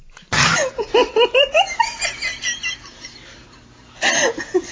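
High-pitched laughter: a quick run of laughs rising in pitch about a second in, dying away, followed by a short burst of noise near the end.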